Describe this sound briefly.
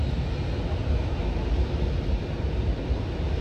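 Steady aircraft noise on an airport apron: a constant rushing sound with a heavy, unsteady low rumble and no single event standing out.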